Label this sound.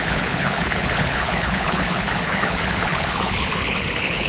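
fountain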